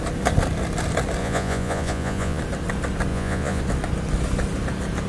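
Skateboard wheels rolling slowly over stone paving slabs: a steady low rumble with regular faint clicks, about three a second, as the wheels cross the joints.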